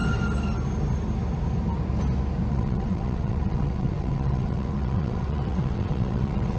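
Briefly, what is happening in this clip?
Hankai Tramway tram slowing into a street stop.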